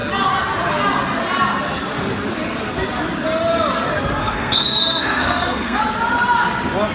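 Spectators' voices talking and calling out over one another in a gym, with a short high-pitched tone about four and a half seconds in.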